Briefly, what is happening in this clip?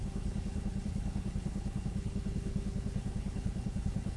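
8mm film projector running: a steady, fast, even mechanical clatter from the film transport, with a constant hum.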